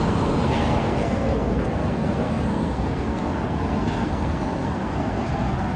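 Steady road traffic noise on a busy city street: cars and buses running past.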